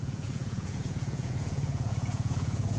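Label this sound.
engine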